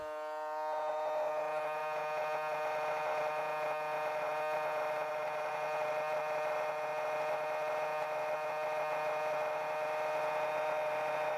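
Small 18-volt brushed DC motor spinning a generator under full load (two light bulbs), running at a steady speed with a high, even whine and a rough buzz. A low bump at the start and another near the end.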